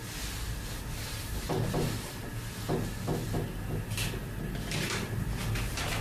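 Short scuffing strokes of a hand wiping a whiteboard clean, then a sheet of paper rustling in the second half, over a steady low hum.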